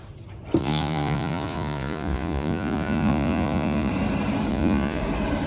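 Gas combi boiler starting up on hot-water demand: after a click about half a second in, a steady hum and rush of the running boiler and the water flowing through it.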